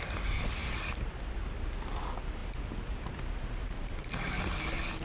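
Spinning fishing reel being cranked as a hooked bass is reeled in, with light ticks and knocks of handling.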